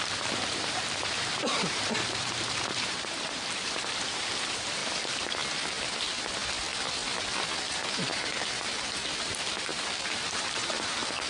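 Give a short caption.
Steady rain falling on a pond's surface, a constant patter with scattered drip ticks.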